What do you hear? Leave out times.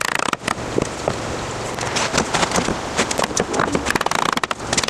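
An old wooden rocking chair being knocked and worked apart at its loose joints: sharp wooden knocks mixed with stretches of rapid crackling creaks.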